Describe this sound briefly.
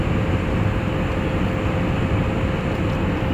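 Steady cabin noise of a jet airliner, its underwing turbofan engine running with a constant hum on approach to landing.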